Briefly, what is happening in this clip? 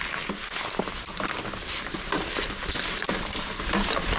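A mountain bike on a leaf-strewn dirt trail: irregular clicks, knocks and crunches from the bike rattling and its tyres on twigs and leaves, over a steady rustle.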